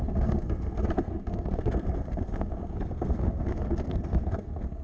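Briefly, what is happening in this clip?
Mountain bike rolling fast over a rocky trail: tyres on stone and gravel, the bike rattling with frequent clicks and knocks, under a steady rush of wind on the microphone.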